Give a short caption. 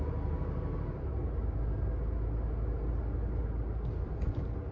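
Scania N94UD double-decker bus driving, with a steady, heavy diesel rumble. The whine of its ZF Ecomat 5-speed automatic gearbox rises and falls in pitch, and a few short knocks come from the bodywork or fittings.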